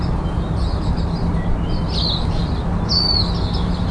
22 Adderley Terrace, Ravensbourne, DUNEDIN, New Zealand
Bellbirds, wax-eyes & a suburban Sunday orchestra